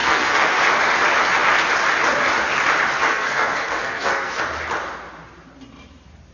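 Audience applause, dying away about four and a half to five and a half seconds in.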